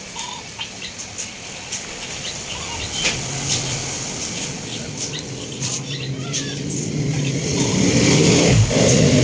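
An engine's hum grows louder, peaks about eight and a half seconds in and then fades, over scattered light ticks.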